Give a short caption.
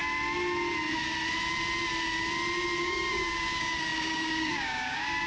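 Brushless motors of a small FPV quadcopter giving a steady, several-toned whine.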